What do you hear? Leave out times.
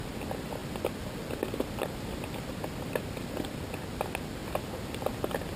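Underwater sea ambience.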